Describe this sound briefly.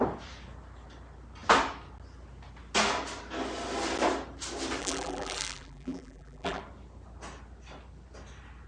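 Oven door opening and shutting as a foil-covered baking dish goes onto the rack: a series of knocks and clatters.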